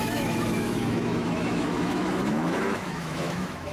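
Vintage racing car's engine running as the car comes down the road, its note climbing as it accelerates and then dropping away suddenly about three seconds in.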